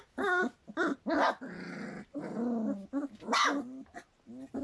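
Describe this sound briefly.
Three-week-old Standard Poodle puppies calling as they play.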